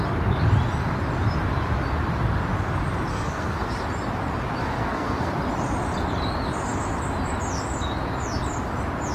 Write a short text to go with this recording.
The Drive Moor Crescent Moorside Little Moor Jesmond Dene Road, A westie, is scared of my hat, and has to be dragged past by her owner, At the end of the lane, a couple, unload pallets from the boot of their car, into the allotments, Treetop starlings call